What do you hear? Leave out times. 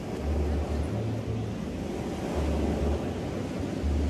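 Small ocean waves washing onto a sand beach, a steady surf hiss.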